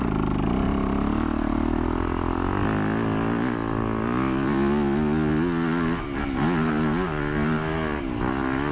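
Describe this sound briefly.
2021 Yamaha YZ250FX's single-cylinder four-stroke engine heard on board while trail riding, its pitch rising and falling over and over as the throttle is opened and closed, with a few brief knocks along the way.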